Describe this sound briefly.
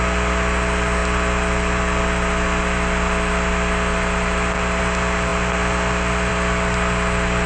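Steady electrical hum with static hiss and several faint steady tones on an open Apollo air-to-ground radio channel, with no voice on the loop.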